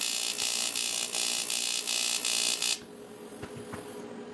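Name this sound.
TIG welder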